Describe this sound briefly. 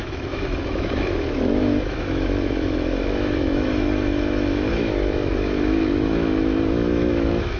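Off-road dirt bike engine running hard during a cross-country race, heard close up from the handlebars, its revs rising and falling continually as the rider works the throttle, with a couple of brief drops.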